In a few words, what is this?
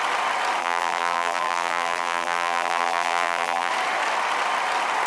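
audience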